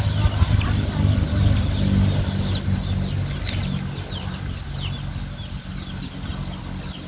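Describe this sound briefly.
Many short, quick bird calls scattered throughout, over a steady low hum.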